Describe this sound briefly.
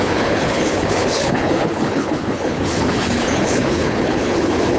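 Freight train of open-top coal cars rolling past close by: a steady rumble of steel wheels on rail, with a sharp click-clack now and then as wheels cross rail joints.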